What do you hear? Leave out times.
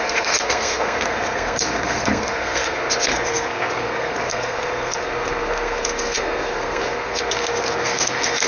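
Close paper and adhesive handling: irregular small clicks and crinkles as fingers peel the backing from a foam adhesive pop-up dot and press a cardstock speech bubble onto a card. A faint steady hum runs underneath.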